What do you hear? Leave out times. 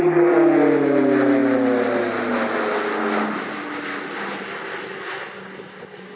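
Airbus A400M Atlas's four TP400 turboprops and eight-bladed propellers passing low overhead at speed.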